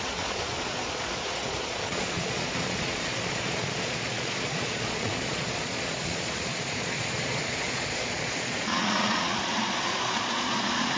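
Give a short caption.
Steady rush of water falling at the mill weir.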